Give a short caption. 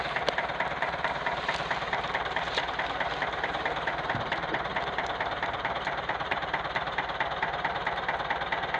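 Ford farm tractor engine running steadily under load, with a fast, even knocking beat, as it tows a loaded trailer.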